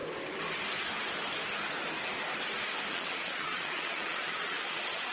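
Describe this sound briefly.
A 5-inch gauge four-cylinder live steam model of an LMS Coronation Class locomotive running along the track: a steady rush of its wheels on the rails and its working steam.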